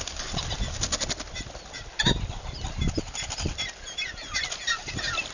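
A pen crowded with pheasants: wings fluttering and rustling, with short high chirping calls in the second half and one sharper click about two seconds in.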